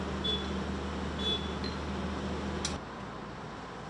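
Steady low hum of a heavy machine's engine idling, with a few faint short high squeaks; the hum cuts off suddenly about three seconds in, leaving quieter background noise.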